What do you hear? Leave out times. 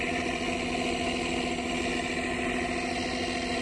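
Boat engine running steadily, a constant hum that holds the same speed throughout.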